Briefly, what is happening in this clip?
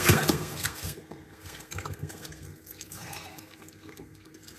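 Water running from a kitchen tap into a stainless steel sink as a whole fish is rinsed and rubbed by hand.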